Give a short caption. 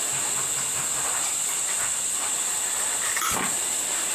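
Small hand tools and parts handled on a wooden workbench.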